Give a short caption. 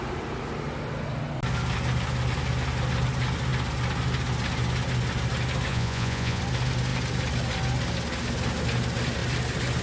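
New Holland combine harvester running as it cuts standing wheat: a steady drone of engine and machinery.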